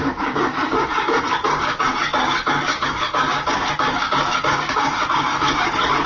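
Jeweller's piercing saw cutting through a piece of metal held against a wooden bench peg, the blade rasping in steady strokes about three times a second.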